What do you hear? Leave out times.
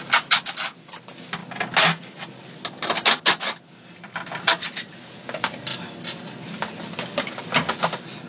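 Bodywork being taken off a Daelim Citi Best underbone motorcycle: plastic cowl panels unclipped and pulled free, with light clinks of small metal parts. Sharp clicks and clatters come in irregular bunches.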